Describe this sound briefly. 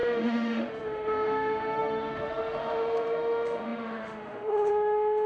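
GP2 Series race car's V8 engine at full throttle, accelerating through the gears.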